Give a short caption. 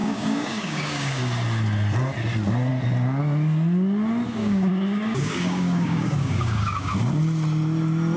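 Historic rally car engines revving hard through the gears as the cars power through corners one after another, the pitch climbing and falling off several times. Tyres skid on the loose surface.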